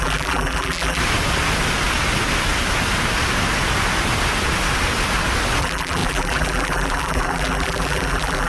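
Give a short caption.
Wind rushing over a camera mounted on the outside of a Tesla Model S at highway speed, mixed with tyre and road noise, as a steady loud hiss.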